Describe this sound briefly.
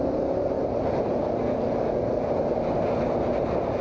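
Honda CB750 inline-four engine running steadily while the motorcycle cruises, its pitch drifting slightly up and down, with road and wind noise.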